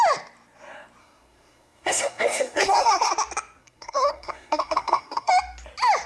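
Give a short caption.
Baby laughing in repeated giggling bouts.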